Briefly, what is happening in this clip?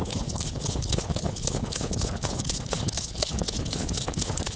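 Pulk sled being hauled over crusty snow, heard from a camera mounted on the sled.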